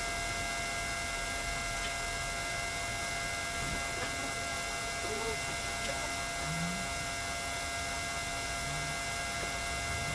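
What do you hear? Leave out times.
A steady electrical hum made of several high, unchanging tones, with a few faint ticks scattered through it.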